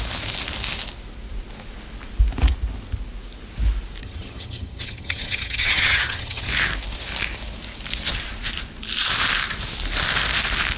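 Dry, crumbly soap shavings crushed and rubbed between the hands, a crisp crackling crunch in bursts. A quieter stretch of a few seconds comes in the first half, then dense crunching in the second half.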